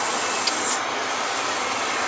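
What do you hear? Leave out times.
Steady road and traffic noise of a car driving on a highway, heard from inside the car: tyre and engine hum with passing traffic.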